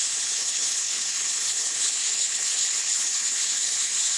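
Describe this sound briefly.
Corded hot-air brush (round-brush hair dryer) blowing steadily: an even, high-pitched hiss at constant strength.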